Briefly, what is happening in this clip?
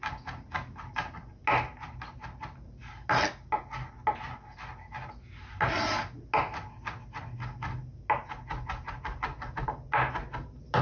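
Chef's knife chopping garlic on a plastic cutting board: runs of quick light knocks of the blade against the board, broken by louder single chops and a brief pause.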